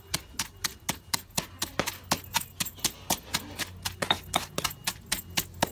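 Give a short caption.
Stone pestle pounding chopped chilies in a stone mortar.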